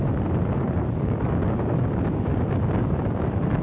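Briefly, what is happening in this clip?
Wind buffeting a microphone held out of a moving passenger train's window, over the steady rumble of the train running along the track, with light clicks now and then.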